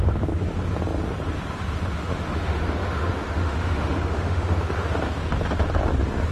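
Wind buffeting an action camera's microphone while skiing, a steady low rumble, over the hiss of skis sliding on groomed snow.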